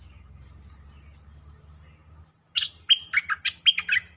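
A bulbul, the caged decoy bird, sings one quick phrase of about eight bright whistled notes starting a little past halfway. Before it there is only a faint low rumble.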